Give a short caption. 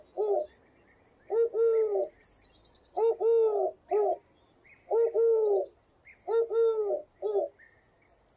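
Eurasian collared dove cooing.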